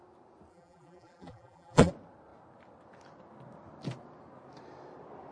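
An RV exterior storage compartment door shut with one sharp slam about one and a half seconds in, followed by a lighter knock about two seconds later and a few small latch clicks.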